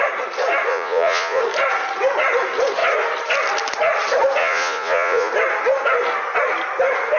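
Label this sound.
dog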